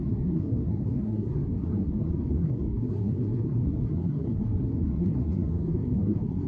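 Steady low rumble inside the cabin of a Boeing 737 MAX 9 in flight, from its CFM LEAP-1B engines and the air rushing past the fuselage.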